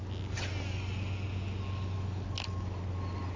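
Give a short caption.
Steady low drone of construction machinery engines.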